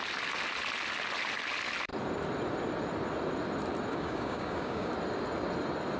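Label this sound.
frying chicken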